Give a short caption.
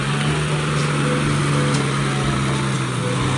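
Kubota compact tractor's diesel engine running steadily under load as its rear rotary tiller churns paddy soil.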